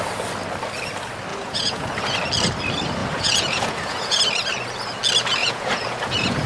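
Birds calling in many short, repeated calls over a steady background of wind noise.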